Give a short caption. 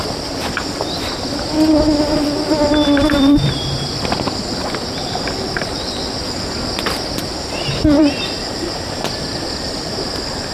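Steady high-pitched drone of insects in tropical forest.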